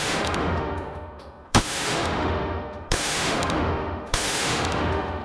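Glock 26 Gen 3 9mm pistol fired four times, the shots coming a little over a second apart. Each shot is followed by a long echo ringing off the concrete walls of an indoor range booth.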